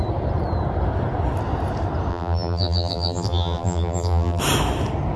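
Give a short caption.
Small birds chirping outdoors at dawn.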